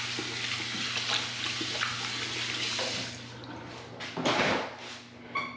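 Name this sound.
water tap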